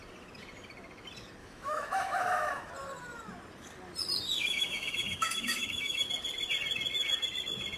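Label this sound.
rooster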